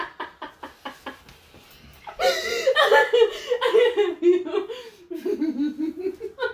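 A woman laughing hard: quick rapid bursts of giggling, then a louder, high-pitched stretch of laughter about two seconds in, and more quick bursts near the end.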